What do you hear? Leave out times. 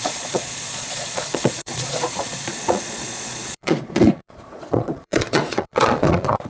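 Running tap water and plastic fridge bins and shelves being handled and knocking together, in short clips with abrupt cuts between them.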